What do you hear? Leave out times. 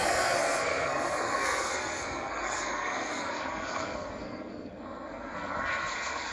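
CARF Eurosport model jet's ATJ 120 turbine at full power for takeoff: a loud jet whine and rush as it rolls and lifts off.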